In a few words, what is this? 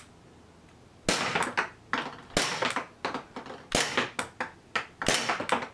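airsoft pistol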